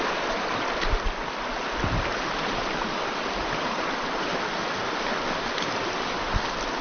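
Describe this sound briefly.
Small rocky mountain stream running steadily over riffles, with a few low thumps now and then.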